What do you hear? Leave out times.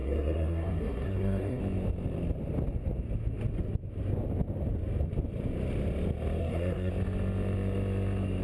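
Quadro 350D three-wheeled tilting scooter's engine running under way on a climb, its pitch rising and falling several times as the throttle opens and closes, over a steady rush of wind on the microphone.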